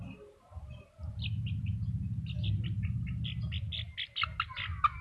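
Quick high chirps and squeaks from small animals, sparse at first and then coming faster and denser toward the end, over a steady low rumble.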